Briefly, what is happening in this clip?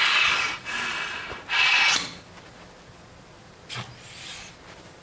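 Breaths blown and drawn through a dry snorkel's tube and mouthpiece, a string of short, airy gusts, as the snorkel is tilted over and turned upside down to test its dry-top valve, which shuts off the top of the tube when it is inverted.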